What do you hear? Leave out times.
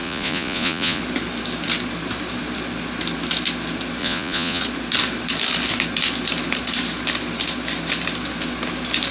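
Small clear plastic bags crinkling and rustling.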